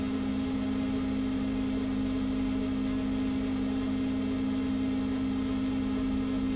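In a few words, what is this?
amplifier drone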